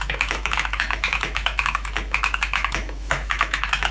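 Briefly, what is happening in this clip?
Fast, continuous typing on a Tofu65 mechanical keyboard with a brass plate and stock factory-lubed Alpaca v2 linear switches, dampened with foam and Sorbothane.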